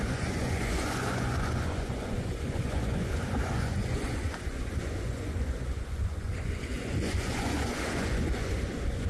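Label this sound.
ocean waves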